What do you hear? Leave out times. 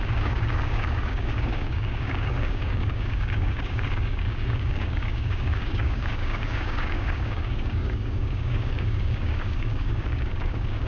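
Wind buffeting a GoPro Hero 11's microphone while riding a mountain bike: a steady low rumble under an even rushing noise from the moving bike and its tyres on the trail.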